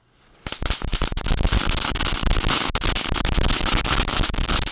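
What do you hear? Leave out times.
Small boxed ground firework going off: a brief hiss.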